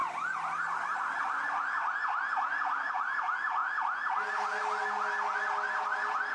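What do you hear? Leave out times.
Several fire truck sirens wailing, slow rising-and-falling sweeps that overlap.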